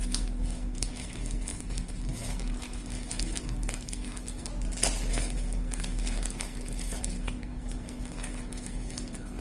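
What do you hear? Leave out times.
Plastic packaging wrap crinkling and rustling as it is handled and pulled open, with three sharp clicks or taps.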